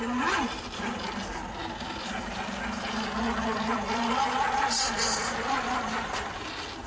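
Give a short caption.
An Absima Sherpa RC scale crawler's small electric motor and gearbox whining as it crawls slowly over paving and up a wooden plank ramp, the pitch rising and falling with the throttle. Occasional clicks and knocks come from the tyres and chassis.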